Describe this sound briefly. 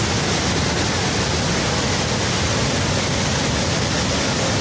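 Muddy floodwater rushing and churning through a breached, eroding earth bank: a loud, steady rushing noise with no let-up.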